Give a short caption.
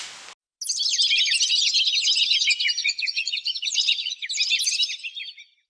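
Many small birds chirping in a dense, quick chorus of high-pitched notes, as at dawn.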